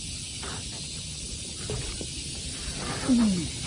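Steady high hiss of outdoor ambience with a few faint knocks from a person moving on a wooden deck, then about three seconds in a short falling grunt from a man as he sits down.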